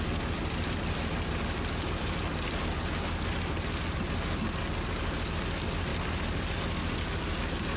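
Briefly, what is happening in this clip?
Fishing boat's engine running steadily, a low even drone under a wash of noise.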